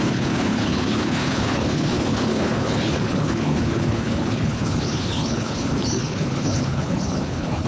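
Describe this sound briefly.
Outdoor ambience.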